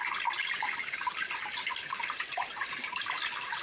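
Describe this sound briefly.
Homemade cement bird bath fountain running: water welling out of the top ball and trickling and splashing down the fountain in a steady patter of small splashes.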